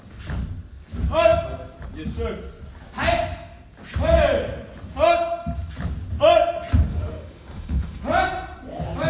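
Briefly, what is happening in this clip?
Dull thuds of kicks and feet landing on taekwondo chest protectors and foam mats in a large hall.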